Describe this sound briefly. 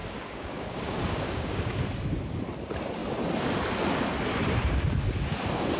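Sea waves washing in surf, with wind buffeting the microphone; the rush of water swells and eases.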